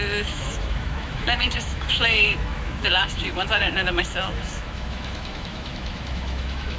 udo noll talks at Tuned City - Udo Noll talks at Tuned City
15 July, 15:57